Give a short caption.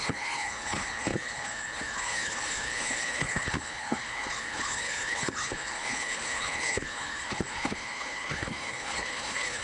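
Handheld electric mixer running at steady speed with a constant whine, its wire beaters shredding a smoked ham into pulled pork in a plastic bowl. Irregular sharp clicks and knocks come as the beaters strike the bowl and meat.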